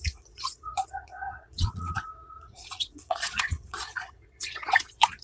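Irregular small clicks, rustles and drips of water as containers of water are handled over a plastic culture tub, with a short thin tone about one and a half seconds in.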